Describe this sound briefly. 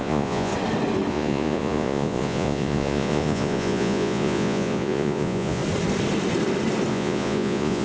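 Freight train of heavy wagons rolling past at close range, the wheels clattering on the rails over a steady low hum of a diesel locomotive's engine.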